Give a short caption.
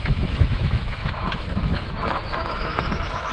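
Bikonit MD750 mid-drive electric bike ridden over a rough grass trail: steady wind and tyre rumble with the bike rattling over bumps, and a faint motor whine that comes and goes.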